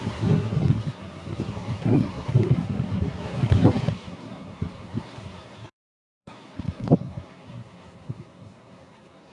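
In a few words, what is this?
microphone noise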